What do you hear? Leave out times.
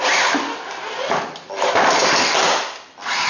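A combat robot's geared electric lifter motor whirs in about five short bursts, driving the flipper arms through gears and chain as it flips the robot over.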